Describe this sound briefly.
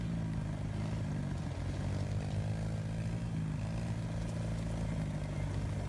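Small off-road engines running at riding speed.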